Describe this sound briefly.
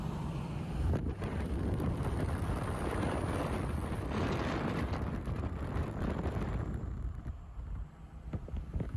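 Wind buffeting a phone microphone held out the window of a moving pickup truck, mixed with road and tyre noise.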